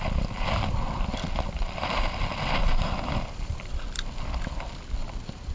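A spinning rod being cast: a brief swish about two and a half seconds in, the loudest sound, with rustling handling noise before it and a single sharp click about a second later.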